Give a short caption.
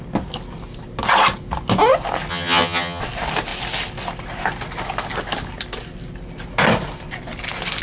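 A foil trading-card pack and its box handled and torn open: crinkling with several sharp tearing bursts.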